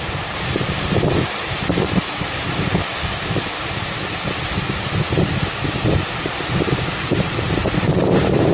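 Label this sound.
wind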